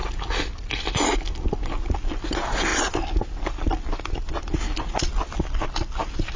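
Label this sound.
eating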